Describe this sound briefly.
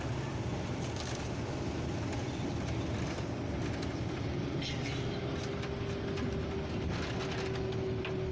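Moving vehicle heard from inside the cabin: steady engine and road rumble.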